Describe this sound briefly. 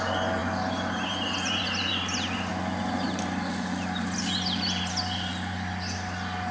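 Outdoor ambience of small birds chirping and trilling on and off throughout.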